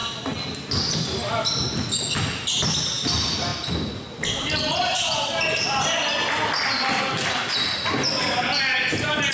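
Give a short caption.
Basketball game in a gym: the ball bouncing on the hardwood court amid indistinct voices of players and spectators, echoing in the large hall.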